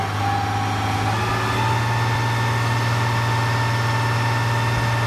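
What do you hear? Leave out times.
Ford TW-15 tractor's 6.6-litre six-cylinder diesel running steadily while driving a PTO dynamometer.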